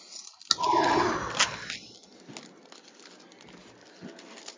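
Plastic shrink wrap being torn off a DVD box set: a loud rip with sharp snaps lasting about a second, starting just under a second in, then faint crinkling of the loose wrap.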